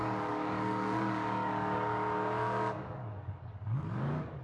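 Mud-bog pickup truck's engine held at high, steady revs as it churns through deep mud. About three seconds in the throttle drops sharply, and the engine then gives a few short revs up and down at lower speed.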